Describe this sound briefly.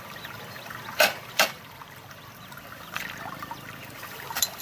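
Machete chopping into brush and dry stalks: sharp strikes, some singly and some in quick runs of three or four, over a shallow stream trickling.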